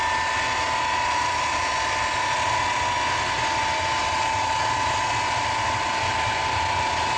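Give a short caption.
Ilyushin IL-62's four rear-mounted jet engines running at taxi power: a loud, steady whine over a rushing roar.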